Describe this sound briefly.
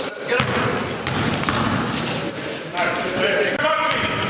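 Basketball game in a gymnasium: the ball bouncing on the court floor among players' voices, echoing in the large hall.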